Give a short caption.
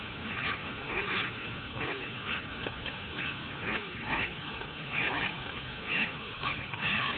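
Many off-road motorcycle engines running together, idling and revving, their pitches rising and falling over one another.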